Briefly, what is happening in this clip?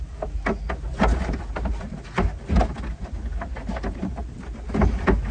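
Handling noise of wiring work: scattered light clicks, taps and rustles as an electrical wire is pulled along and clipped to a pickup bed's plastic liner and cap frame, over a faint low rumble.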